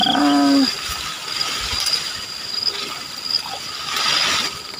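A brief drawn-out voice, then faint outdoor background with a steady high-pitched insect drone.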